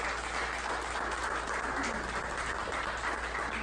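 Audience applauding: many hands clapping, steady and loud.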